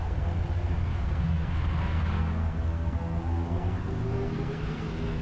Scarborough, UK - motorcycle road racing 2017 ... lightweights ...
Ultra lightweight practice ... 125 ... 250 ... 400 ... two strokes / four strokes ... Bob Smith Spring Cup ... Olivers Mount ... Scarborough ... open lavalier mics clipped to sandwich box ...
22 April 2017, 10:49